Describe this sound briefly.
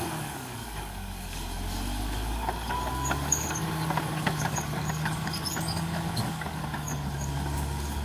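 Caterpillar D6R XL bulldozer's diesel engine running as it pushes a blade-load of soil.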